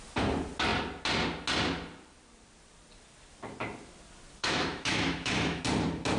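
Hammer nailing together the wooden boards of a box: four quick strikes about half a second apart, a single lighter tap, then six more strikes at the same pace.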